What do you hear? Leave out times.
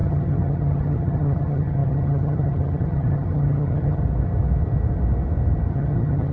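Steady low rumble of electric fans running, with a faint steady hum over it.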